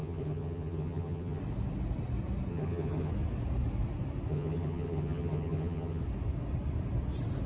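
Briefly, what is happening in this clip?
Steady low rumble of a New York City subway train running through the station.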